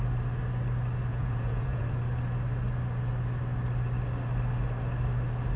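Steady low hum over a faint, even hiss, unchanging throughout.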